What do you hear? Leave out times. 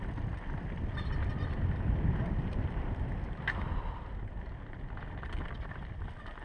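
Mountain bike riding down a dirt singletrack, heard from an action camera on the rider: steady low wind buffeting and tyre rumble, with a few sharp clicks and rattles from the bike over bumps.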